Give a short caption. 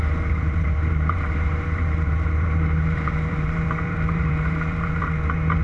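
Boat motor running steadily at a constant speed: an even, unchanging low drone.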